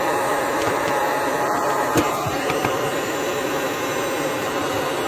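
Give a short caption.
Handheld heat gun running on its low setting: a steady fan whir and buzz.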